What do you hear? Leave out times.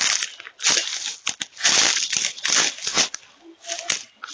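Footsteps crunching and rustling through dry litter of dead fern stalks and twigs.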